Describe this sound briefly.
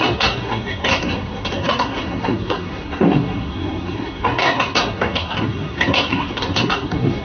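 Irregular metallic clinks, clicks and knocks of clamps and tools being handled and tightened on a steel wood-bending jig, in quick clusters and single strokes.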